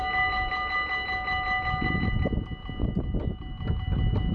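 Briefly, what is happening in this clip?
Dutch level-crossing warning bell ringing in rapid pulses while the barriers lower.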